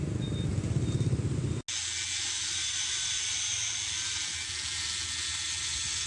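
Motorbike traffic running by. After an abrupt cut about one and a half seconds in, a handheld angle grinder grinds metal with a steady high whine.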